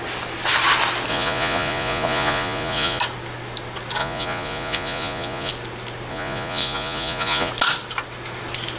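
A metal spatula scraping and prying at a 3D-printed plastic bearing on a printer's build platform: scattered clicks and scrapes, with the loudest sharp click about seven and a half seconds in. A faint steady hum runs underneath.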